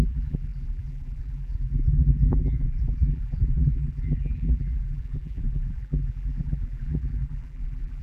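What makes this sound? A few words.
sheep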